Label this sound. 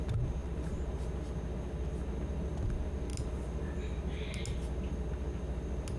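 computer mouse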